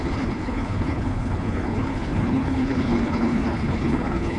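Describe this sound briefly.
Passenger coaches rolling slowly along the platform track.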